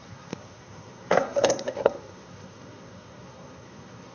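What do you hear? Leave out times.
Light clatter of small hard objects being handled and knocked together: a single click.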